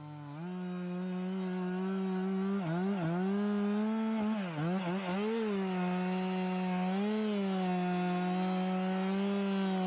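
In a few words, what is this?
chainsaw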